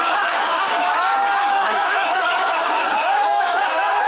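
A crowd of people laughing together, many voices overlapping; the laughter breaks out all at once and carries on steadily.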